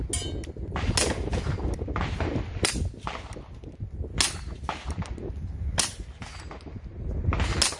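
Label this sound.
rifle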